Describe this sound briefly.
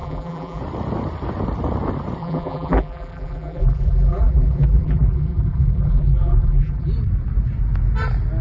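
Wind and road noise from a moving car.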